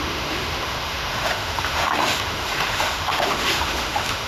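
A hooked brown trout splashing and thrashing at the surface of a spring creek: irregular splashes starting about a second in, over a faint steady hiss.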